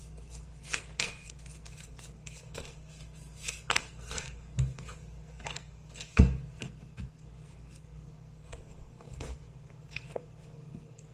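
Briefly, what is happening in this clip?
Tarot cards being handled and laid down on a table: irregular sharp snaps and slaps of card on card and on the tabletop, over a steady low hum.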